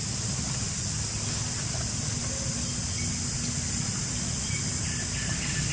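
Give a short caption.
Steady high-pitched drone of insects in the trees over a low steady rumble.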